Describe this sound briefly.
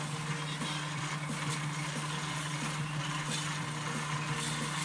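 Steady low mechanical hum of a machine running, with faint regular ticks.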